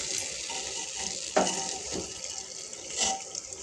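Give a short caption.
Steel ladle stirring and scooping amla in a pot of boiling sugar syrup: scattered clinks and scrapes of metal on metal.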